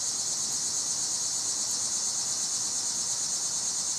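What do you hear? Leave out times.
Insects calling: a faint, evenly repeating high chirping.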